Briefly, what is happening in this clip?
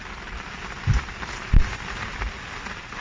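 Steady outdoor hiss with a few short, dull knocks from plastic nursery pots being handled and set down on an enamel basin.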